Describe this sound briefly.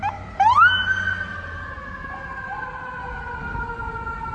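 FDNY fire apparatus sirens on an emergency response: a siren wails in repeated short rising steps that each sag back down.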